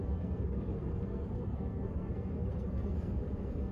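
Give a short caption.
Steady engine and road noise heard from inside a vehicle's cabin, slowly getting quieter as the vehicle slows to join a queue of traffic.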